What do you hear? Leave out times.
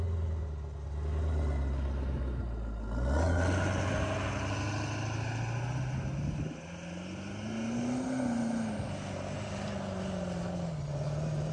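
Lifted Ford Super Duty pickup on oversized tires doing donuts on grass.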